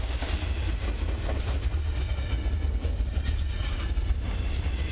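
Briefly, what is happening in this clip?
Intermodal well cars of a long freight train rolling past on the rails with a steady rumble and wheel clatter.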